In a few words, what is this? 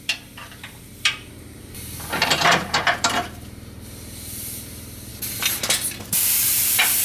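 air tool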